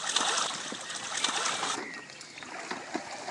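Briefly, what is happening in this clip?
A keepnet full of roach and rudd being hauled out of a lake, with water splashing and pouring out through the mesh in two spells.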